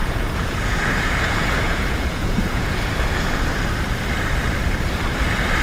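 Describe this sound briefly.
Small waves washing onto a pebble shore.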